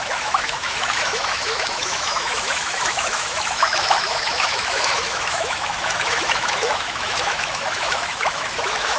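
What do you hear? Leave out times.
Steady running, trickling water, a continuous rushing with fine crackles.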